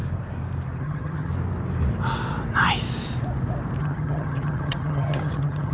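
Outdoor park ambience: a steady low hum with faint short bird chirps now and then, and one brief louder call falling in pitch about two seconds in.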